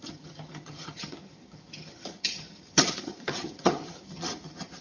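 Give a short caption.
Clatter of plastic and sheet-metal casing panels on a Draeger Primus anesthesia machine being worked loose and lifted off by hand.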